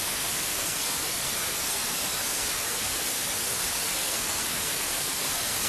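Untuned television static: a steady, even hiss.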